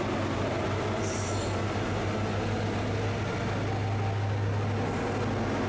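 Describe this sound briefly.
Great Western Railway HST with Class 43 power cars passing.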